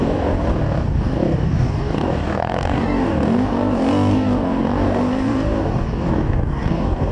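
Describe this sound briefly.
Four-stroke dirt bike engine at race pace, its pitch rising and falling over and over as the rider works the throttle and gears.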